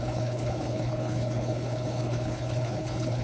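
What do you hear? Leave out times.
Electric pottery wheel's motor running at steady speed: a steady low hum with a fainter higher tone above it.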